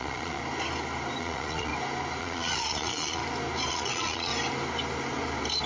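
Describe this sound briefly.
Shantui bulldozer's diesel engine running steadily under a continuous rasping, grinding noise.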